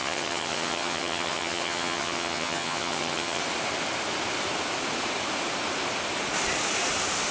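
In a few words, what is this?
river rapids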